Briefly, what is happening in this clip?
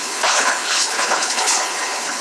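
Kitchen tap running steadily into the sink.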